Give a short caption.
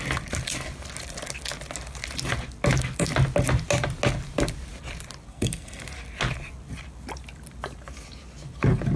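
Wooden spoon stirring thickening clear slime, made from clear glue and contact solution, in a bowl: irregular sticky clicks and scrapes, with a few louder knocks.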